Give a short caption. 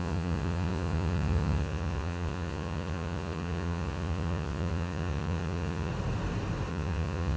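Steady in-cabin road noise of a car driving on a snow-covered road: a low, even rumble of tyres and engine.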